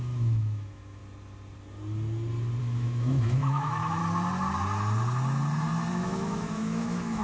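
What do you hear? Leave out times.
Honda B-series four-cylinder engines revving hard in a street race.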